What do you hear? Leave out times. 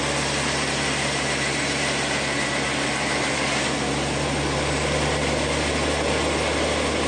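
Large vertical band saw running with a steady hum, its blade ripping lengthwise through a squared timber being fed along the table.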